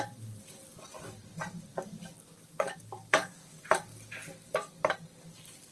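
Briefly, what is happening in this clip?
Wooden spatula stirring a thick onion-tomato masala in a stainless steel pot.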